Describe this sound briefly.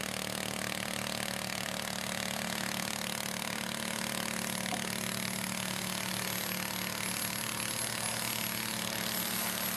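Small garden-tractor engine running at a steady speed while working with a weight-transfer sled on a pulling track.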